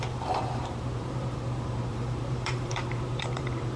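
A few light handling clicks, mostly clustered about three seconds in, over a steady low hum.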